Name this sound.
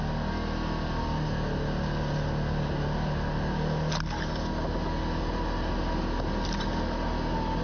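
UTV engine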